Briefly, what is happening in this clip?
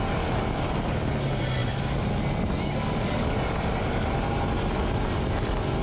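ATV engine running steadily while the quad is under way.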